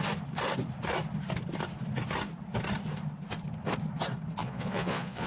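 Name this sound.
scraping tool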